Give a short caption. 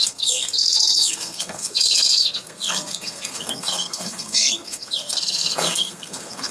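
Norwich canaries singing.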